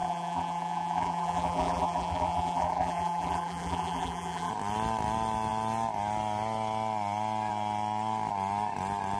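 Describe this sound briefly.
Two-stroke chainsaw held at high revs.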